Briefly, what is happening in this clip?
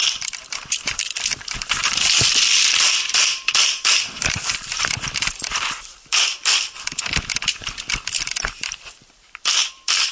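Pistol shots fired in fast strings and quick pairs, dozens in all.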